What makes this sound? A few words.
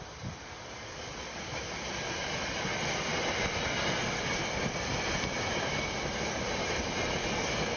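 commuter train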